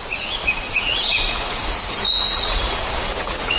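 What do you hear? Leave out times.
Several birds chirping and calling over a steady outdoor background hiss.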